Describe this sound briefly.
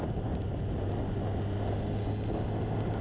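Motorcycle engine running at a steady cruise under heavy wind and road rush.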